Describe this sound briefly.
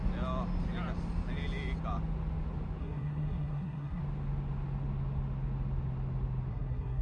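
Turbocharged BMW M50 straight-six in an E30, heard from inside the cabin: its note falls slowly as the revs come down.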